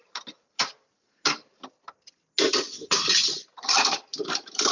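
Kitchen appliance attachments clicking and knocking together as they are packed into one pot: a few separate light clicks, then a louder, busier clatter from about two and a half seconds in.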